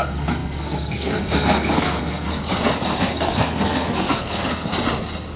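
Tractor engine running as it pulls a Krone forage loader wagon away over a rough dirt track, with irregular knocks and rattles from the wagon bouncing over the bumps. It grows quieter near the end as the rig draws away.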